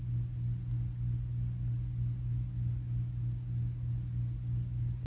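Steady low hum with a faint waver in loudness and no other events.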